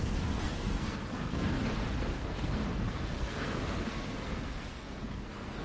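Small ocean waves washing up onto a sandy beach, a steady surf wash, with wind rumbling on the microphone.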